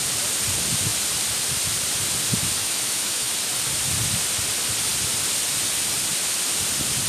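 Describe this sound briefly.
Mumlava waterfall pouring steadily into its pool, a continuous rush of falling water. A few brief low thumps stand out over it.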